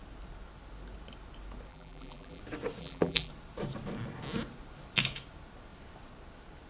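A few small, sharp clicks and a brief soft rustle of a metal watch case and its parts being handled with fingers in rubber finger cots. The loudest click comes about two-thirds of the way through.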